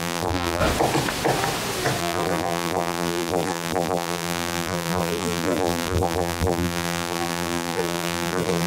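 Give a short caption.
Woodpecker pecking at wood.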